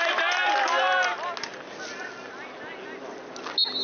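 Several voices shouting loudly on a football pitch for about the first second, then a quieter open-air background. Near the end comes a sudden sharp sound with a brief high steady tone.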